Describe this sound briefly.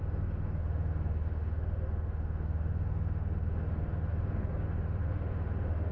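A 4 hp Mercury four-stroke single-cylinder outboard motor running steadily under way, pushing a small dinghy.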